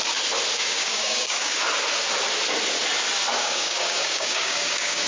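Steady wet hiss of a squid processing line, with frequent short slaps and knocks as the wet squid are handled on a stainless steel table.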